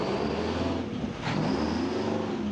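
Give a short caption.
A 1974 Pierce fire engine's naturally aspirated Detroit Diesel 8V71, a two-stroke V8, running as the truck moves off.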